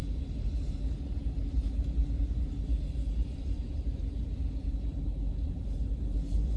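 A steady low rumble with a fluttering loudness and no distinct events.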